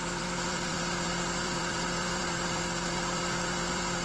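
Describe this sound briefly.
Fishing boat's engine idling: a steady, unchanging drone with a constant hum.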